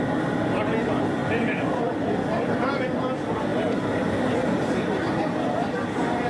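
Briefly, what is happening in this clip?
Several people talking indistinctly in the background.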